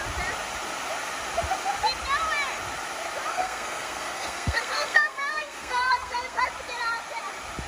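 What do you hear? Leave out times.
Waterfall pouring into a plunge pool: a steady rush of falling water.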